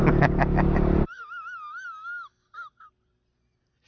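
Motorcycle engine and road noise while riding, cut off suddenly about a second in. A high, wavering wail follows, its pitch warbling up and down in short broken pieces, from an inserted film clip.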